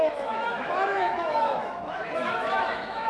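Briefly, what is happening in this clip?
Many members of parliament talking and calling out over one another at once in a large chamber, a general commotion in the house.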